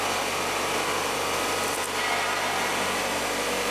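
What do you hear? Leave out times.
Blown film extrusion line running: a loud, steady machine hum made of several steady tones.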